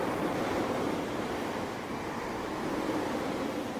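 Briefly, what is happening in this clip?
Southeastern electric multiple-unit passenger train passing close by at speed: a loud, steady rush of air and wheel noise as the carriages sweep past.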